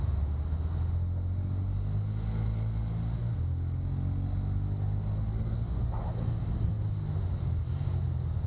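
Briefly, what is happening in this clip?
Kart engine running hard, heard from on board, its pitch rising and falling over and over as the kart accelerates out of corners and slows into them.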